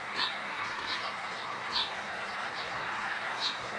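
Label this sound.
bird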